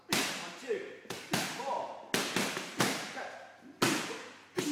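Boxing gloves punching focus mitts: about nine sharp smacks in quick combinations, some in fast pairs, each followed by a short echo.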